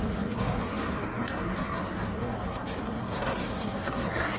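Steady background noise inside a car cabin, with a few faint clicks.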